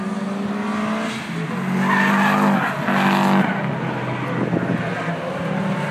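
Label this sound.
race car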